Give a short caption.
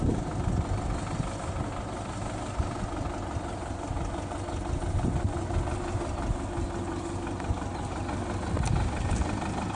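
Diesel engine of a front-loader tractor running steadily some way off as it drives slowly, a low hum with uneven swells.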